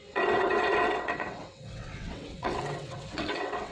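Wooden spatula scraping and stirring garlic cloves around a dry, flat nonstick pan in several rough strokes, with the cloves rattling on the pan.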